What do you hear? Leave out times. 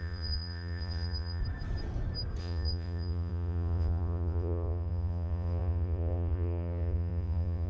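Steady low rumble of wind on a bicycle-mounted camera's microphone while riding.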